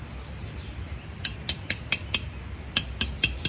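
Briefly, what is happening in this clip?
Tent stakes being hammered into the ground.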